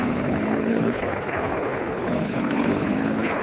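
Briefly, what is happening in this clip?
KTM 250 XC-W two-stroke dirt bike engine revving up and down hard as it is ridden through muddy puddles, the pitch rising and falling with each burst of throttle.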